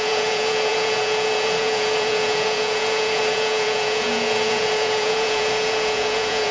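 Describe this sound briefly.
Kress 1050 router spindle on a DIY CNC router running at full speed while milling a flexible clear PVC sheet: a loud, steady high whine at one pitch.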